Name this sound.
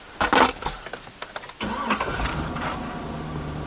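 truck engine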